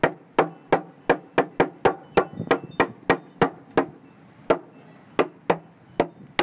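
Claw hammer striking a pressure-treated 2x6 deck joist, about three sharp blows a second, tapping the board sideways into position in the frame. The blows pause briefly just past halfway, then carry on a little more spaced out.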